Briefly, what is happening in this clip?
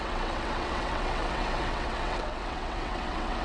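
A heavy diesel engine running steadily at a constant speed, with a low, even hum.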